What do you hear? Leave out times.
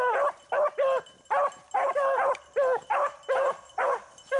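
Beagles baying as a pack, several voices overlapping in rapid repeated calls, the sound of hounds running a hot scent trail.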